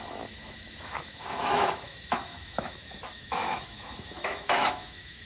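A hand tool scraping against wood in irregular strokes, with a few sharp knocks. It breaks off abruptly near the end into a louder, busier sound.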